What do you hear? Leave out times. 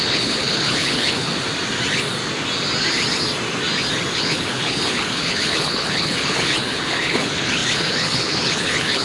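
Insects calling in a continuous chorus: a high steady trilling with repeated pulsing calls and short falling chirps, over a steady background hiss.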